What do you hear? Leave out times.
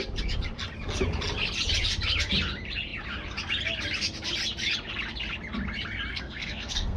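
A flock of budgerigars chattering and chirping together: many rapid, high chirps overlapping with hardly a break, easing briefly a couple of times.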